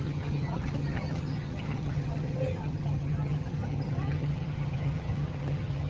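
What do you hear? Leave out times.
Outdoor ambience: a steady low rumble under short, scattered chirps and faint distant voices.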